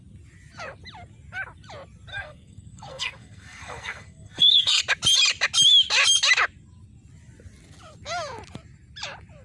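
Female grey francolin calling: a run of short, falling notes about every three-quarters of a second, then a loud, harsh burst of calling for about two seconds halfway through, then a couple more short notes near the end.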